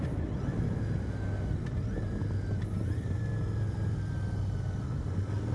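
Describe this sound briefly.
Royal Enfield Continental GT motorcycle engine running at a steady cruise under a low rush of wind.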